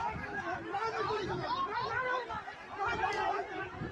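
Several people talking at once close by, a babble of overlapping voices.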